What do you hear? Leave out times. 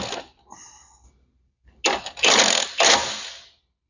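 Milwaukee cordless impact wrench hammering in three bursts.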